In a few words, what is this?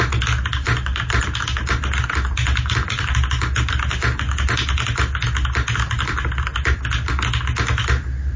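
mechanical keyboard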